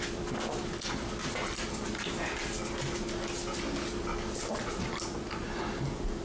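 A person sipping frothed coffee from a ceramic mug: faint sips and short lip and mouth clicks at irregular moments, over a steady faint hum.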